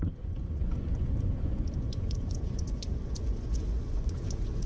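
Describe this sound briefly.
Water spraying and dripping onto a cutting table while fish are cleaned, a steady splashy hiss with scattered sharp ticks of drops.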